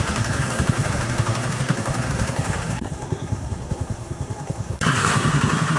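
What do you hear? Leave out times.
Engine-driven water pump running steadily, its engine pulsing evenly.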